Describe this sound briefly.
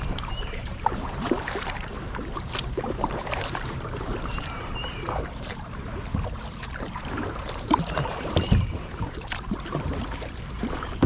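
Kayak paddling: paddle blades dipping and splashing in the river water, dripping, with occasional sharp knocks.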